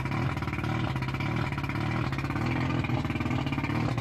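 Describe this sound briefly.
1989 Mercury 100 two-stroke outboard, cowling off, running steadily at a fast idle of roughly 1200 to 1400 rpm.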